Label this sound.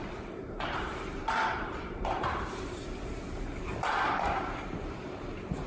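knocks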